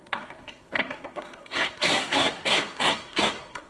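Cordless power tool run in a series of short bursts, about three a second, as it screws a control-arm bolt through a tight-fitting subframe mount.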